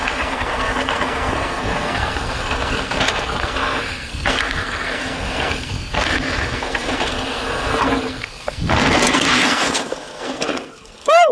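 Wind buffeting the microphone and knobby tyres rumbling over a loose dirt trail as a mountain bike descends fast, with a louder rush of noise about nine seconds in. A rider's short yell near the end.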